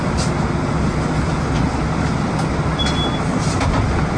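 Bus engine idling with a steady low rumble while the bus stands at a stop. A short high beep about three seconds in, and a single knock just before four seconds.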